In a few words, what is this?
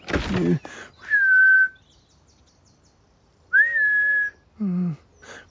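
whistling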